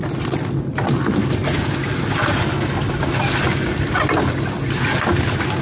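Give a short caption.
A fishing net being hauled into a small boat.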